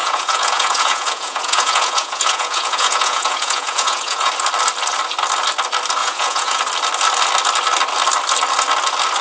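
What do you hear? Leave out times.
Water running from a drainpipe outlet and splashing onto wet pavement: a steady, dense patter of rapid drips and splashes.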